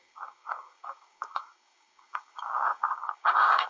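Hands handling a micro FPV quadcopter frame: a run of short scrapes and small clicks, then longer rubbing and scraping in the second half.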